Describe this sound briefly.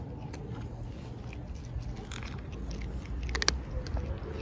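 Gray cat chewing dry kibble, with a few sharp crunches at irregular moments.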